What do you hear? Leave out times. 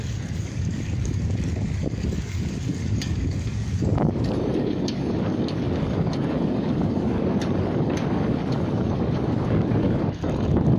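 Wind buffeting the phone's microphone while riding along a road, with tyre rumble underneath and scattered light clicks.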